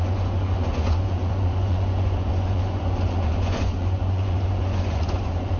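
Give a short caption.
Scania Omnicity double-decker bus heard from inside while it runs at a steady speed: its Scania DC09 9-litre five-cylinder diesel gives a steady low drone, with road and tyre noise and a few light clicks from the interior.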